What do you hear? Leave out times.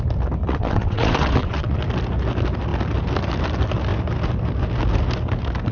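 Plastic bag of chopped kale crinkling and rustling as it is handled and the leaves are shaken out into the pot.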